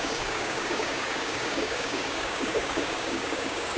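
Water running in a faint, steady trickle from a supply valve just opened over a plastic fish-breeding vat.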